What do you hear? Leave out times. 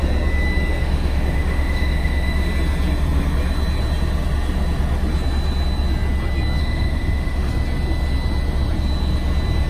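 Scania coach's diesel engine idling steadily, a constant low drone heard from inside the coach, with a thin steady high-pitched whine over it.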